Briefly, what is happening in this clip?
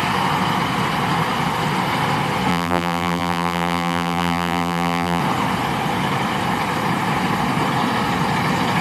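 Steady engine hum of a New Holland self-propelled windrower cutting alfalfa.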